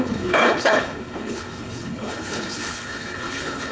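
Kitchen clatter of dishes and cooking utensils, with two loud, sharp clinks about half a second and a second in, then quieter handling.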